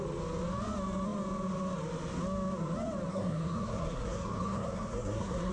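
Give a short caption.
DJI FPV drone's electric motors and propellers whining in flight, the pitch wavering up and down as the throttle changes, over a steady rush of propeller wash.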